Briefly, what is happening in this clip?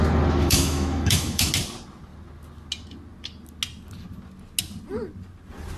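Torque wrench ratcheting and clicking on the crankshaft bolts of a Nissan Navara engine block as they are tightened to 10 kg, a string of sharp metal clicks spaced irregularly.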